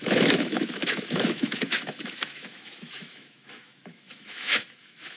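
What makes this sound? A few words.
paper rustling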